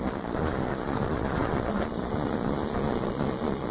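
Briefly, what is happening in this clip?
Steady rumble of a moving freight train heard from aboard it, with wind buffeting the microphone.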